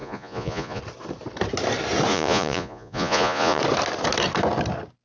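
Toy packaging being opened by hand: scattered clicks, then two stretches of dense crinkling and crackling of plastic and cardboard, starting about one and a half seconds in and stopping abruptly near the end.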